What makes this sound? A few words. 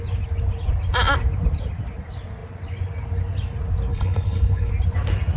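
sheep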